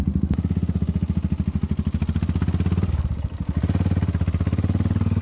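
Suzuki Thunder 250 motorcycle's single-cylinder engine running at low speed with a steady, even pulse. It eases off briefly a little past halfway, then picks up again.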